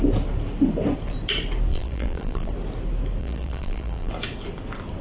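Someone eating raw okra pods: a scattering of short, sharp crunches and clicks from biting and chewing, with pods handled on a plate.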